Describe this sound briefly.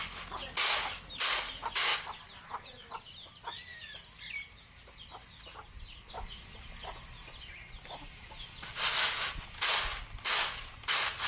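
Dried maize kernels tossed and shaken in a woven bamboo winnowing tray.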